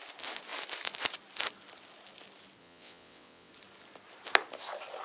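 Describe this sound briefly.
Handling noise.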